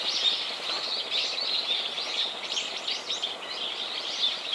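Small birds chattering: many short, high chirps overlapping without a break.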